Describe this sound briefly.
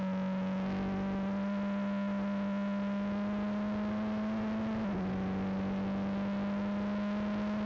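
Formula 3 race car's engine at full throttle, heard from onboard, its pitch climbing steadily as the car accelerates.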